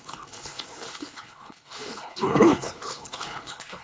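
A man eating, chewing and sucking at a piece of braised meat with tendon and gristle, with wet mouth clicks and smacks. About two and a half seconds in he makes a short pitched sound with his mouth full.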